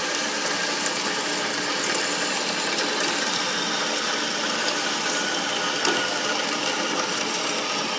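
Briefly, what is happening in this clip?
Horizontal band saw running, its blade cutting slowly down through a solid aluminum bar held in the vise. A steady mechanical running noise, with a few short clicks here and there.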